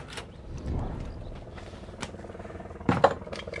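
Someone climbing into the cab of a 1971 Ford Bronco: a light click a couple of seconds in, then a short cluster of knocks and rustles about three seconds in as he takes hold and settles onto the bench seat, over a steady low rumble.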